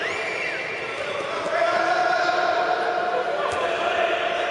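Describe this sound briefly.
Handball bouncing on a gym court during play, with voices shouting in a large echoing hall.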